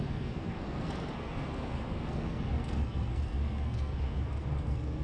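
Road traffic: a motor vehicle's engine running close by over the general street noise. A low rumble grows heavier about three seconds in.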